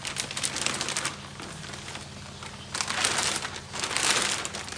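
Large plastic fish-shipping bag crinkling and rustling as it is handled and lifted from a styrofoam box. The crinkling is busiest in the first second and again from about three seconds in, with a quieter lull between.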